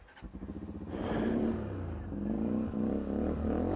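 Sinnis Terrain 125's air-cooled single-cylinder engine: the starter cranks briefly and the engine catches about a second in, then it is revved up and down a few times through its aftermarket Toro exhaust. It sounds a bit meaty.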